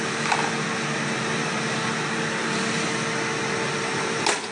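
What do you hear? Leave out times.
Sledgehammer striking a composite wall panel with glass-fibre skins over a core, laid across two box steel sections.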